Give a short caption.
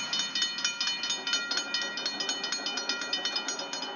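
Railroad grade-crossing bell ringing with rapid, even strikes while the crossing gates come down.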